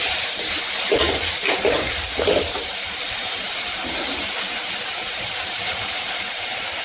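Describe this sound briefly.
Onions and tomatoes sautéing in oil in a clay pot, a steady sizzling hiss.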